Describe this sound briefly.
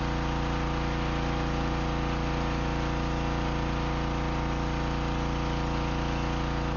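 Harbor Freight 2500 PSI pressure washer's 160cc gas engine running steadily.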